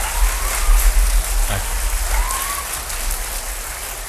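Audience applauding: a steady, dense clatter of many hands clapping, tapering off slightly near the end.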